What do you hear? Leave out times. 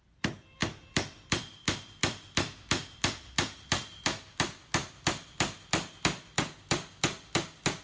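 Vonder magnetic claw hammer driving a nail into a wooden board.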